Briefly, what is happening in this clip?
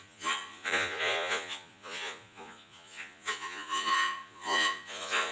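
A steel spoon scraping and clinking against a nonstick frying pan and a steel saucepan as cooked carrot is scraped into boiled milk and sago, with many short scrapes and taps, some ringing briefly.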